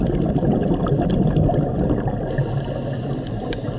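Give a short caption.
Scuba diver breathing through a regulator underwater: a short hiss on each inhale.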